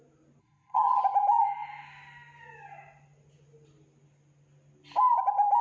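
Zebra dove (perkutut) cooing: two phrases of rapid stuttering coos, one about a second in and one near the end.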